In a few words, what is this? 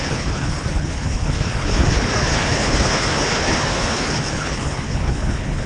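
lake waves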